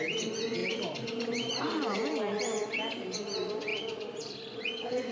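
Repeated high chirping calls, about two a second, each rising quickly and then holding its pitch, over a steady low hum and faint background voices.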